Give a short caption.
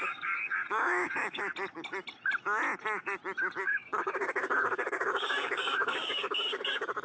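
Many ducks calling at once in a dense, continuous chorus of quacks.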